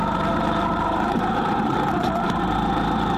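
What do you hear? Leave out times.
Go-kart engine running hard and continuously, its pitch rising and falling again and again as it speeds up and slows down.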